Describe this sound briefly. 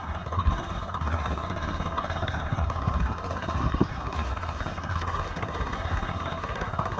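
Swaraj 855 FE tractor's three-cylinder diesel engine running steadily under load while it works a rear-mounted loader bucket digging and dumping sand.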